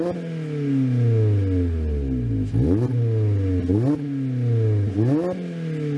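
A Mazda MX-5 Miata (ND) four-cylinder engine breathing through a Greddy Supreme SP stainless axle-back exhaust, free-revved at a standstill. The revs jump quickly four times and fall slowly back after each blip.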